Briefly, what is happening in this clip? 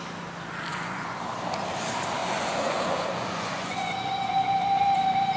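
Road traffic.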